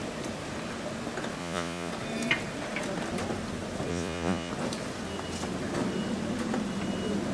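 Baseball bullpen ambience: a steady background hum with a low murmur, broken by a few short sharp pops about one and a half, two and four seconds in.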